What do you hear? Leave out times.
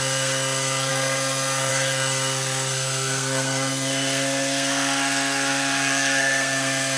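Electric orbital sander with a round pad running steadily while sanding a wooden panel patched with wood filler, a constant motor hum with the rasp of sandpaper on wood.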